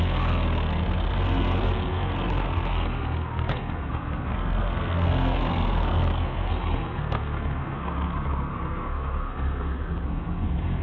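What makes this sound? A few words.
go-kart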